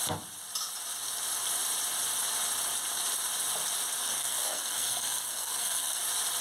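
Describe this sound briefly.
Chopped red onions sizzling steadily in hot oil in a steel kadai.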